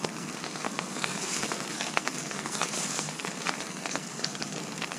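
Heavy rain falling steadily, with many individual drops ticking close by.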